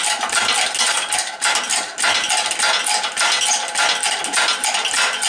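Busy, irregular metallic clinking and rattling of steel parts (shaft, ball bearing and pulley) being handled at a hydraulic press; it stops suddenly near the end.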